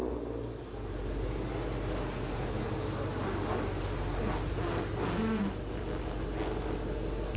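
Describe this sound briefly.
Ford Shelby GT500's supercharged 5.2-litre V8 running as the car moves at low speed, a steady deep exhaust rumble.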